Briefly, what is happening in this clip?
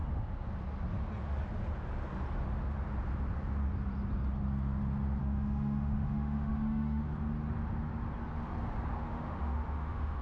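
Road traffic going by on the adjacent avenue, heard from a moving bicycle over a steady low rumble of wind on the microphone.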